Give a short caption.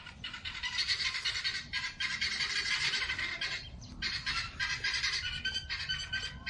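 A flock of small birds chirping and chattering, many calls overlapping.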